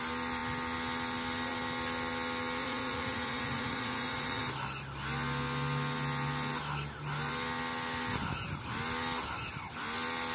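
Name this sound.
pressure washer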